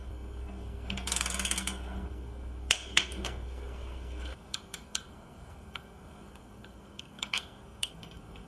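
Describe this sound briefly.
Bike parts and hand tools being worked in a bike build.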